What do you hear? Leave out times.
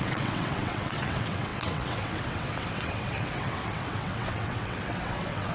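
Steady high-pitched drone of insects in the trees.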